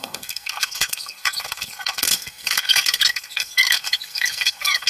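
Plastic crinkling and crackling in quick irregular clicks, with a couple of sharper knocks, as plastic blanking plugs are pushed into the transit-bolt holes on the back panel of a washing machine.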